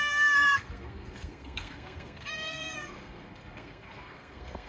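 Domestic cat meowing three times: the loudest first, one about two and a half seconds in, and another starting near the end.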